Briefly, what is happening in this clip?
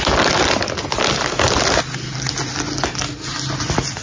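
Plastic packet crinkling and rustling as it is handled.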